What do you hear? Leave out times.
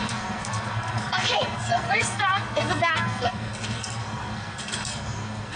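Backyard trampoline being bounced on, with faint knocks from the mat and springs, over a steady low hum.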